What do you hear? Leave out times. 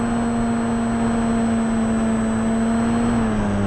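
Brushless outrunner electric motor and propeller of an RC model Cessna 182, heard close-up from a camera on the plane, whining with a rush of air noise.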